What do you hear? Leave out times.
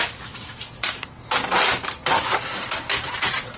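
Clicks and plastic-and-metal clatter from hands working inside an opened VHS VCR mechanism.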